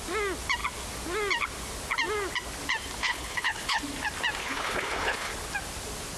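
Eurasian coots calling: a few nasal, honk-like calls, one about every second, mixed with a quick run of sharp, high, falling notes. About four and a half seconds in comes a short spell of splashing as the coots scuffle on the water.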